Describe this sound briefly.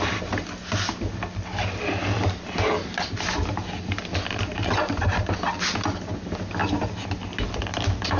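Heavyweight copper strip being pressed and bent by hand around a wooden template with a wooden-handled metal forming tool: irregular scraping, clicking and tapping of metal on wood, over a low steady hum.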